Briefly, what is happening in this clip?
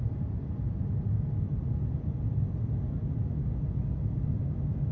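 Steady low rumble of an Airbus A350-900's Rolls-Royce Trent XWB jet engines and airflow, heard inside the cabin at a window seat beside the engine during the climb after takeoff.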